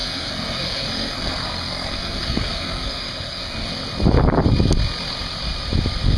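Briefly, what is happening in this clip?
Turbine engine and propeller of a turbo de Havilland Otter floatplane running steadily as it taxis away on its floats.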